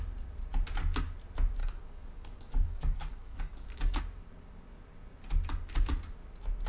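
Computer keyboard keys clicking irregularly, a few presses a second with short pauses, with dull low thumps under some of them.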